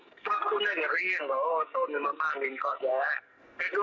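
Speech only: a news reader talking in Mon, with short pauses.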